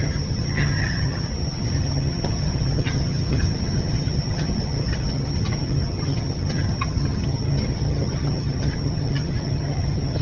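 Insects droning steadily on one high pitch, over a low rumble.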